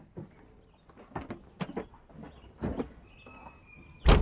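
Someone climbing into a tractor cab: scattered knocks and clunks from the step, handholds and seat, then the cab door shutting with one loud bang near the end.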